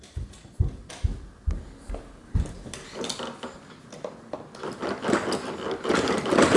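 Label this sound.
baby jumper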